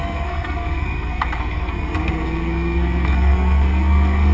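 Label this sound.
car engine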